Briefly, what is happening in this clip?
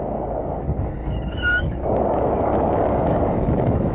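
Motorcycle riding on the open road.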